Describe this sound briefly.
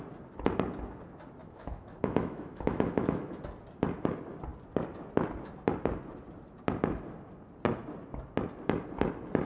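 Aerial firework shells bursting in quick succession.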